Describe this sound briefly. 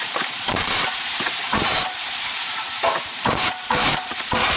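Electric arc welding on steel hinge parts: the arc hisses steadily, with frequent sharp crackles and pops.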